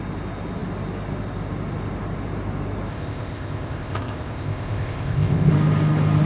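Diesel engine of a tracked Hitachi EX-series excavator running steadily, then speeding up about five seconds in: a short rising whine, and the engine settles into a louder, higher, steady note.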